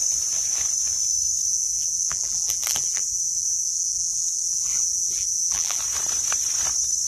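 Steady high-pitched insect chorus. A few faint dry-leaf rustles and light clicks come near the middle as a hand works through the leaf litter.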